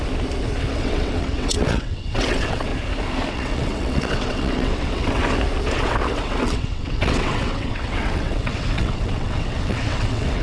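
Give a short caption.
Mountain bike descending a gravel-and-dirt singletrack.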